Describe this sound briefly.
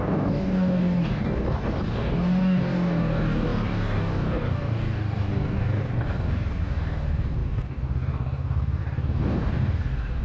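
Kawasaki Z650's 649 cc parallel-twin engine under way.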